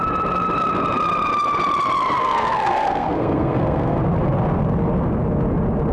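Jet fighter engines passing low overhead. A loud high whine falls steeply in pitch about one and a half to two and a half seconds in as the jets go by, leaving a deep steady rumble.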